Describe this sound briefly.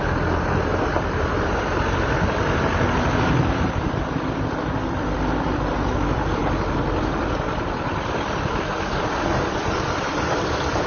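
Engine of an off-road vehicle running steadily as it drives along a rough gravel mountain track, heard from on board, with road noise from the tyres on loose stone.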